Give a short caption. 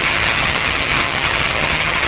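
Steady heavy rain falling, a constant hiss.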